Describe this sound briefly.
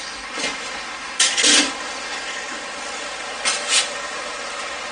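Irregular knocks, clicks and rattles of hand work on a car's front end: plastic trim and metal being handled around the bumper, grille and headlight.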